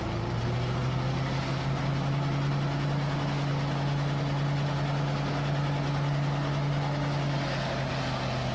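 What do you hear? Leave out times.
Small petrol engine driving a forage chopper, running steadily at speed while the machine chops fodder.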